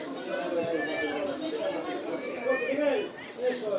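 Several people talking over one another in an open-air setting, with no single voice clear enough to make out.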